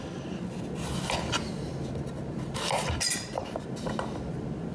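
Chef's knife slicing through a raw carrot and knocking against a wooden cutting board: several separate sharp knocks, starting about a second in.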